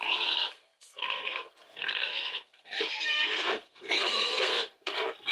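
Domestic pig in its pen giving a run of rough calls, about seven in a row, each under a second long with short pauses between.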